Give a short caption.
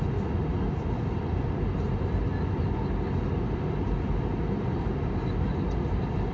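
Steady cabin noise inside an Airbus A319 in flight on its approach: the low, even sound of the jet engines and air rushing past the fuselage, heard from a window seat over the wing, with a faint steady whine above it.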